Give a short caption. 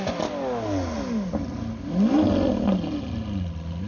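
Lamborghini Aventador SV's V12 running at low speed as the car pulls away.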